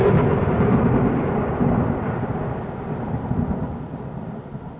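A loud rolling rumble, strongest at the start and fading away steadily over several seconds.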